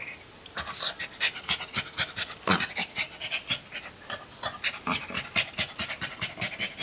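Small dog panting rapidly close up, in quick short breaths, several a second, while it plays.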